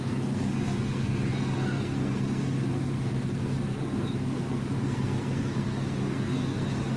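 Aquarium pump humming steadily, a constant low hum.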